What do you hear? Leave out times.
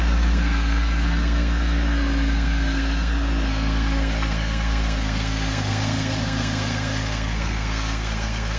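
Kubota tractor's diesel engine running steadily as it works dirt, its hum swelling and easing a little.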